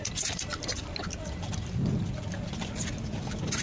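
A person chewing food by mouth with wet lip smacks. A few sharp smacks stand out, the loudest about half a second in and another near the end.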